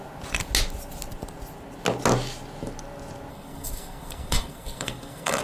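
A handful of short, sharp plastic clicks from Pensan Jumbo felt-tip markers: caps snapped on and pulled off and markers set down while colours are swapped. The loudest click comes about four and a half seconds in.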